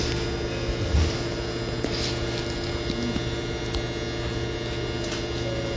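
Steady electrical hum inside a stationary Hankyu train car with its doors open, with a low thump about half a second in and a short sharp click about one and a half seconds in.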